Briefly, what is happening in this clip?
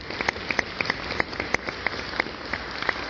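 Audience applauding, a dense patter of many hands.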